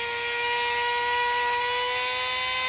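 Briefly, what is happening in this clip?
Dremel rotary tool whining steadily at high speed while grinding the sharp cut ends of a metal wire rack, its pitch sagging slightly now and then as the wheel bites into the metal.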